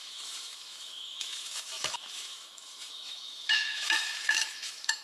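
Shovel digging in forest soil and dry leaf litter: faint scraping and crackling, with one sharp knock about two seconds in and a run of short pitched clinks near the end.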